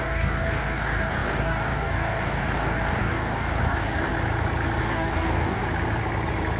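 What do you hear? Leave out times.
Old Massey Ferguson tractor's diesel engine running steadily as the tractor moves slowly across pasture.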